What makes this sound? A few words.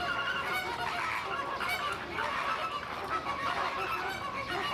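vehicle engine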